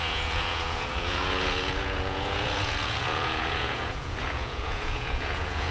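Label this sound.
motorcycle engine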